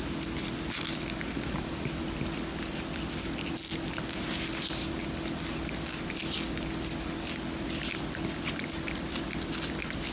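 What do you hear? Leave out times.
Cat licking puree treat from a squeeze tube: faint, irregular wet smacks and tongue clicks over a low steady hum.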